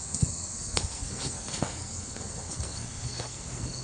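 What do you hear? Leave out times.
Steady high-pitched insect chorus, with irregular sharp knocks from a steel bar being driven into the soil around the base of a wooden fence post.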